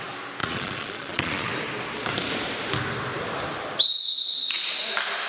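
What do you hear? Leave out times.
Basketball game sounds on an indoor court: the ball bouncing repeatedly, sneakers squeaking on the floor, and players' voices.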